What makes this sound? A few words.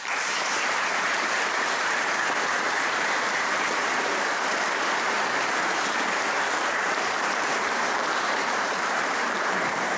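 applause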